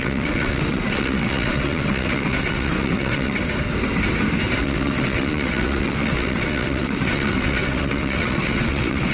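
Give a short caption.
CC 203 diesel-electric locomotive passing.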